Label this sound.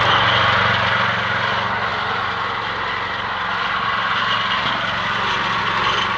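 sawmill engine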